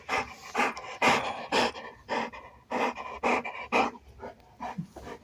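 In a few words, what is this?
dog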